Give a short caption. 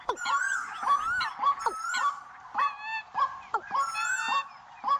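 Decoy recording of several birds calling at once.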